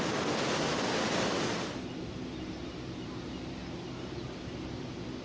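Loud, steady rush of water, like a mountain stream or waterfall. It cuts off about one and a half seconds in to a quieter outdoor background with a faint, steady low hum.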